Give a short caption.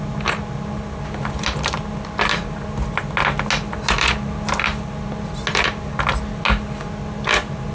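ELNA 680 µF 35 V aluminium electrolytic capacitors being sorted by hand, their metal cans clicking against each other and tapping down onto the desk one by one in an irregular patter, with a few louder clacks.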